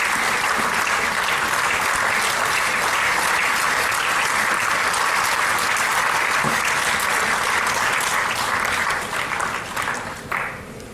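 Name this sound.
applause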